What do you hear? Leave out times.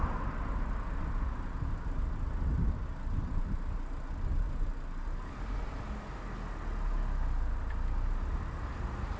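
Car driving on the road.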